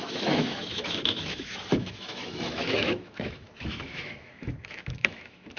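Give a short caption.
OSB roof-sheathing sheet being handled on a wooden roof deck: knocks, thuds and footsteps on the sheathing with scraping between them.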